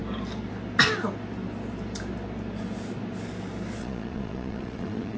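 A single short throat-clearing cough about half a second in from a woman who has just chugged a beer, then quiet room tone.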